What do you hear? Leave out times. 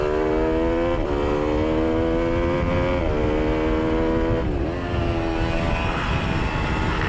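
IMR GP20 pit bike engine heard from on board, revving up and dropping back again and again as the bike accelerates, shifts and slows through the corners, with wind rush on the microphone.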